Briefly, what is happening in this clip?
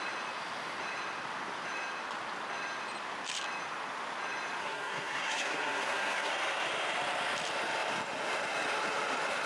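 A coupled pair of Gothenburg M29 trams (Hägglund & Söner) running along the rails toward the listener and passing close by.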